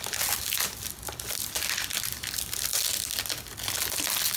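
Clear plastic wrap crinkling and tearing as it is pulled off a coil of cable. It is a string of irregular crackles, with a few sharper ones about three seconds in and near the end.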